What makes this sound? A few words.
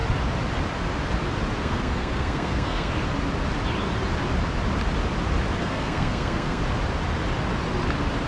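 outdoor ambience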